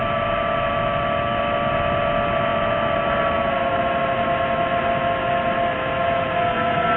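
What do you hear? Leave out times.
FPV quadcopter motors and propellers whining steadily, several tones at once that waver slightly in pitch as the throttle shifts.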